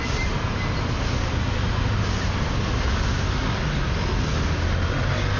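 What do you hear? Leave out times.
Steady city street traffic noise: a continuous low rumble of cars passing on the road.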